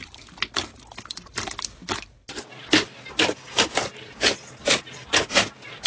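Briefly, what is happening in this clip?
Hands squishing and poking clear blue slime packed with white foam beads, making soft, irregular crunching and squelching crackles.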